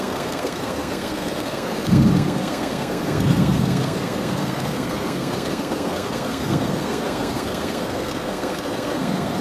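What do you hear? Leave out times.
Steady heavy rain with rumbles of thunder swelling up a few times.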